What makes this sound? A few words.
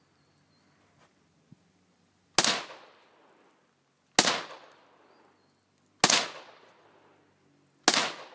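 gunshot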